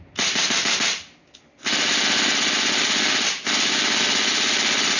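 WE HK416 airsoft rifle fitted with a Daytona HPA recoil kit, test-firing on full auto. A short burst comes about half a second in, then two long bursts follow almost back to back.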